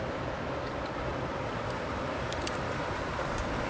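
Pond aerator churning the water with a steady rushing splash, with a few faint clicks about two and a half seconds in.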